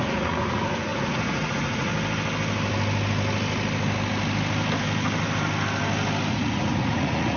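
Diesel tractor engine running steadily, heard close up from the driver's seat as a constant low hum.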